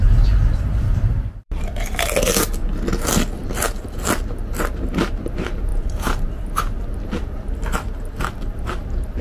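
Yamayoshi Hokkaido Rich Butter potato chips being bitten and chewed close to the microphone. A loud crunch comes about one and a half seconds in, then a run of crisp crunches about two a second, growing fainter.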